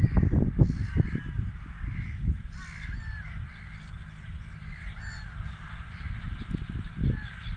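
A flock of gulls calling repeatedly with harsh, crow-like cries. Wind buffets the microphone, most strongly in the first two seconds and again near the end. The low drone of the distant John Deere 6120M tractor engine runs underneath.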